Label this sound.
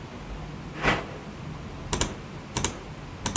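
computer mouse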